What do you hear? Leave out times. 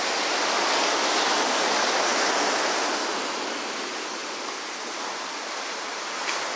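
Small ocean waves breaking and washing up a sandy beach. The rushing surf swells and ebbs as each wave comes in.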